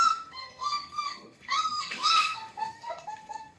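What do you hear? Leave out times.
German Shepherd puppies whining and yelping.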